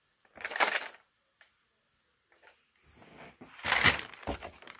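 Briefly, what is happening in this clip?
Clear-plastic action-figure box being handled and lifted off a table.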